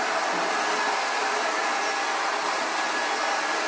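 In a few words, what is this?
vacuum cleaner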